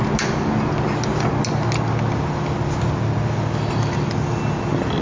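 Light metallic clicks and scrapes of a flat screwdriver prying a brake pad out of a 1996 Jeep Grand Cherokee's disc brake caliper, a few at a time at first and coming quicker near the end, over a steady low hum.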